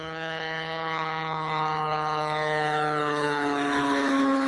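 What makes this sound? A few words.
model airplane engine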